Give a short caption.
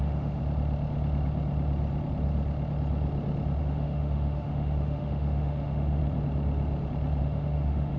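Heavy engine of drilling equipment running steadily.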